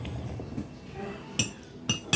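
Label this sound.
spoon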